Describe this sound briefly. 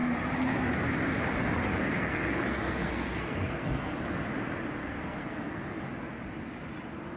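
A car driving past on the street.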